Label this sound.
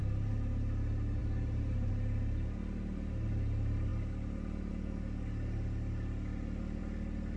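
forklift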